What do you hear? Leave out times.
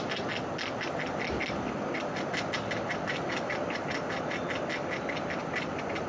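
Gray squirrel gnawing on food held in its paws.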